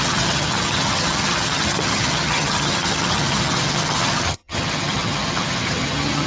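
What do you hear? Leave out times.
Battered pieces deep-frying in hot oil in a small camping pot on a portable gas canister stove: a steady sizzle.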